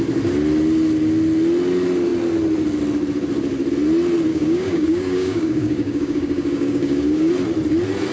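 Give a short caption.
Quad bike (ATV) engine running while riding over sand, its steady note dipping and rising again and again as the throttle is eased and opened.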